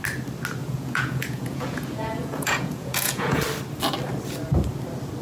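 Small plastic Lego pieces clicking and tapping as they are handled and fitted together: a dozen or so faint, sharp clicks at irregular intervals. A brief hum comes a little past one and a half seconds in.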